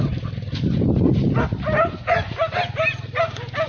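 Hunting dogs barking: a quick run of about ten short barks, roughly three a second, starting about one and a half seconds in, over a low steady rumble.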